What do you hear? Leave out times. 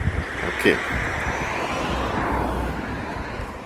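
A passing vehicle.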